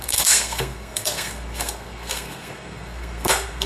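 Homemade glue slime, just activated with boric acid water and baking soda, being kneaded and squeezed by hand and pressed onto a tabletop, giving irregular short sticky clicks and pops.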